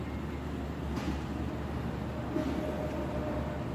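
Steady low engine rumble of work vehicles, a loaded forklift among them, with a short knock about two and a half seconds in.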